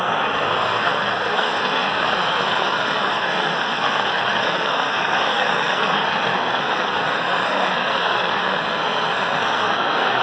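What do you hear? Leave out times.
Handheld gas torch burning, its flame giving a steady hiss.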